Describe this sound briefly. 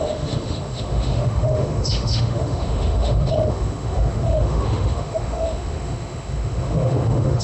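Doves cooing in repeated soft low notes.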